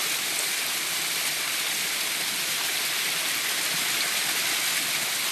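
Small waterfall splashing steadily down a face of layered rock: an even, hissing rush of falling water.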